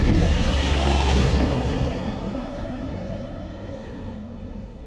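A passing vehicle's noise, loudest about a second in, then fading away steadily over the next few seconds.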